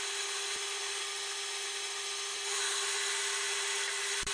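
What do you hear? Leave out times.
Metal lathe running and turning a 1045 steel bar: a steady whine over the noise of the tool cutting.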